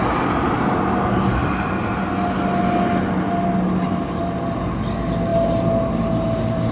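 Boeing 767-424ER jet airliner passing overhead on approach, its twin turbofan engines making a steady rumble with a faint whine that slowly falls in pitch.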